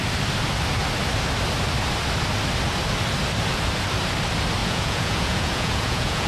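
Steady wind noise: an even rushing hiss with an irregular low rumble of wind buffeting the microphone.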